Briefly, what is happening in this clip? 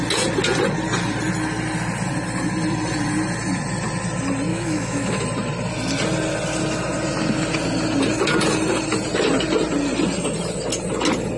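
John Deere compact excavator's diesel engine running steadily, its hydraulics rising and falling in pitch as the boom and bucket work the soil.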